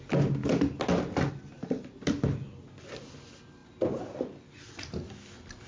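Shrink-wrapped cardboard hockey card boxes being pulled from a stack and set down on a table: a cluster of knocks and thunks in the first second and a half, two more about two seconds in, and another pair about four seconds in, with quieter handling between.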